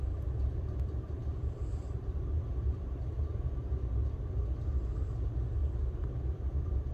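Steady low background rumble with no speech; nothing else stands out.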